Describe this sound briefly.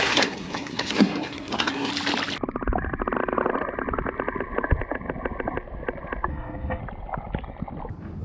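Spiny dogfish thrashing and splashing at the water's surface as it is reeled to the boat.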